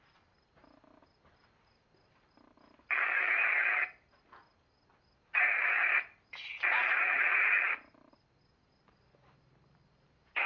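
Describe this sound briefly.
Necrophonic spirit box app on a smartphone giving out short bursts of radio-like static through the phone's speaker.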